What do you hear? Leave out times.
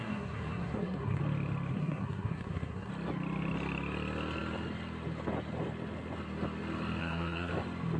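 Small motorcycle engine running steadily under way, heard from the rider's seat.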